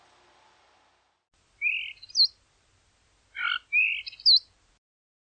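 Young Eurasian tree sparrow chirping in two short bursts about two seconds apart. Each burst is a quick falling chirp followed by a higher, sharp note, and a brief rasp comes just before the second burst.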